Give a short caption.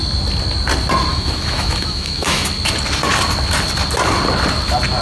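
Badminton rally.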